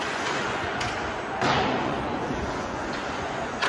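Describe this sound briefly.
Ice hockey play in an echoing rink: a steady wash of rink noise with three sharp knocks from sticks and puck.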